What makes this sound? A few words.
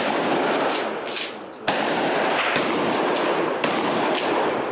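shotgun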